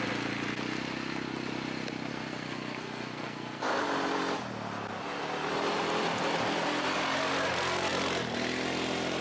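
Quad bike (ATV) engine running as it is ridden along a gravel track, a steady engine note that gets suddenly louder and closer about three and a half seconds in and climbs as it passes.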